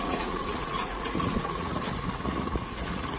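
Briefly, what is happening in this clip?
A motorcycle engine running steadily.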